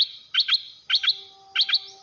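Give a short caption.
Caged bulbul (nok dok taeng decoy bird) singing.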